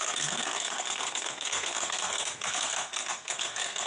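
Rapid, continuous clicking of the Hydro Strike game's plastic buttons being pressed over and over by two players at once.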